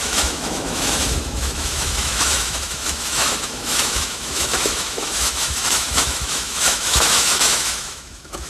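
Clear plastic bag crinkling and rustling as it is handled and a leather armour piece is pulled out of it. The rustling dies down shortly before the end.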